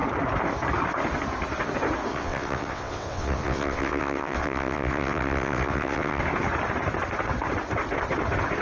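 Distant fireworks display: a dense, continuous crackle of many small bursts over a low rumble of booms.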